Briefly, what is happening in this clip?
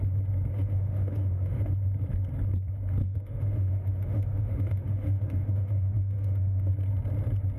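Steady, loud low rumble of wind buffeting and road vibration picked up by a seat-post-mounted GoPro Hero 2 on a moving bicycle.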